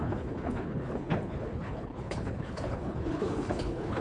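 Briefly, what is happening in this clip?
Freight train passing close by: the lead diesel locomotives' engines rumble past.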